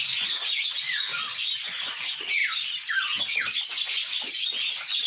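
Many small caged songbirds chirping and calling at once: a dense, continuous chatter with short falling whistles heard every second or so.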